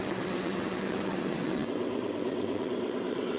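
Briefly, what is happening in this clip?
Diesel truck engine sound from the sound modules of radio-controlled scale semi-trucks, running steadily.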